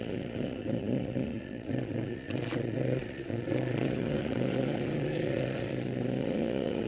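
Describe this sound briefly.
ATV (quad) engine running while riding a dirt trail, its pitch rising and falling with the throttle.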